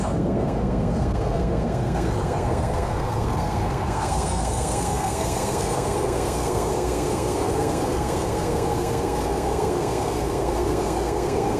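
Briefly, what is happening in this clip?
MTR C-Train metro car running between stations, heard from inside the passenger cabin: a steady rumble and rolling noise from wheels on rail.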